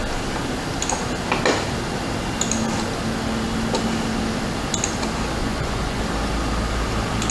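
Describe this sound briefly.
Computer mouse clicking now and then, about nine single clicks.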